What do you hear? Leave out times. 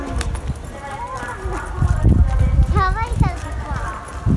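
People talking as they walk.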